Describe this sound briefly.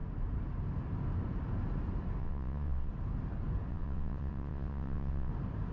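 A car being driven: a steady mix of engine and tyre noise, with a faint steady whine above it.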